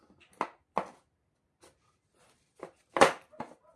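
Handguard of a homemade AR-22 pistol being slid over the barrel and seated against the upper receiver: a few light clicks and knocks, then one sharp knock about three seconds in and a smaller one just after.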